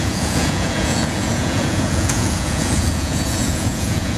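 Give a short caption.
A freight train of open-top gondola cars rolling past close by: a loud, steady rumble of steel wheels on rail, with brief high wheel squeals now and then.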